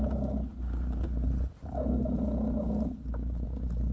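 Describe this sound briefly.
British Shorthair mother cat purring steadily while nursing her newborn kittens.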